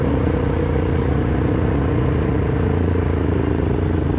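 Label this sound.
motorcycle engine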